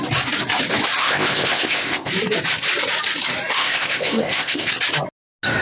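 Steel trowel scraping and smoothing wet cement mortar along the top of a brick wall, a rough, continuous rasp. The sound cuts out abruptly for a moment a little after five seconds in.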